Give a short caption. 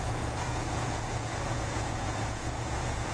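Diesel engines of a JR Shikoku 2000-series tilting railcar idling at the platform: a steady low throb with no change.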